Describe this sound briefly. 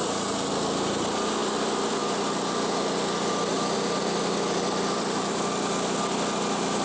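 Wood-Mizer LX150 band sawmill cutting a one-inch board from a white pine log: the mill's engine running steadily under load with the hiss of the band blade in the wood.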